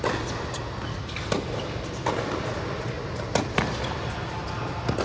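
Tennis ball being struck by rackets and bouncing on an indoor hard court during a doubles rally: about six sharp knocks at an uneven pace, each echoing in the large hall.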